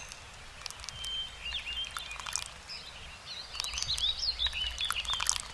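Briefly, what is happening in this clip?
Small birds chirping and twittering in quick, high calls, with several sharp clicks among them.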